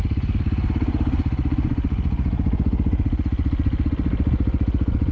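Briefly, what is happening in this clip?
Dirt bike engine running steadily under way on a rough dirt and gravel track, with scattered clicks and knocks from the ride.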